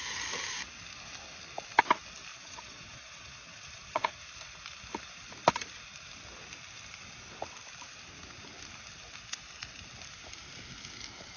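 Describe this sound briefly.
Diced onions sizzling as they fry in a pan over a small wood-burning camp stove, with scattered clicks and taps of a spoon stirring them.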